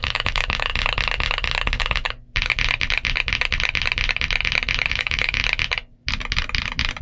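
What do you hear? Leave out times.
Fast typing on an Ajazz AC067 mechanical keyboard with CIY Asura tactile switches on an aluminium plate and dye-sub PBT Cherry-profile keycaps, close-miked.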